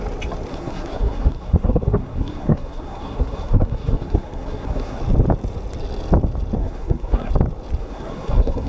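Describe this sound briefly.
Wind buffeting the microphone of a camera on a moving bicycle, with tyre noise and small clicks and rattles from the bike.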